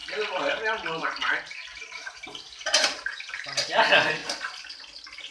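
Climbing perch dropping into a pan of hot oil and deep-frying, the oil sizzling with two loud spattering surges about two and a half and three and a half seconds in.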